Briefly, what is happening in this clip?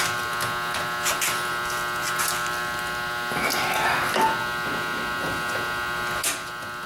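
Steady electrical hum, with a few sharp metal clicks as an adjustable wrench turns a brass fitting on a Coleman stove's fuel tank clamped in a vise.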